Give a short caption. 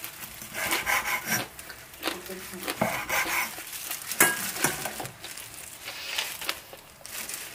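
Something being handled: irregular rustling and crinkling with a few light knocks.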